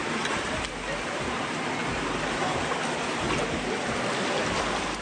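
Steady rushing noise of wind and sea surf at the shore.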